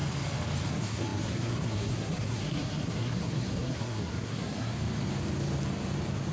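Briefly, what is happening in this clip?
Steady city street traffic noise: a low, even rumble of cars and motorcycles running through a road junction.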